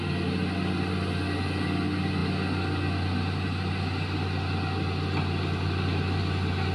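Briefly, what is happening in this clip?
Heavy diesel engine of a large hydraulic mining excavator running under load as the machine slews its loaded bucket over to a dump truck: a steady low drone.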